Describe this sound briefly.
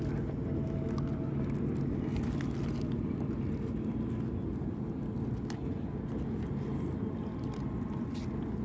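Water sloshing and trickling around a small fishing boat while a wet fishing net is handled, with scattered light knocks and rustles.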